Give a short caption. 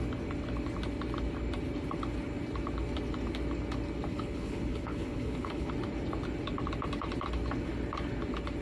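Wooden stir stick stirring thick acrylic pouring-paint mix in a plastic cup, ticking against the cup's sides in several quick runs of clicks, over a steady low hum.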